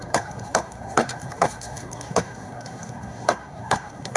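A wooden stick used as a hammer striking the steel Oregon stump vise, driving its spikes into a log: nine sharp knocks at about two a second, with a pause of about a second midway. The vise is sitting close to a knot in the log, which keeps it from going in.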